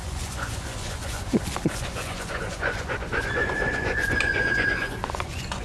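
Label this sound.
dog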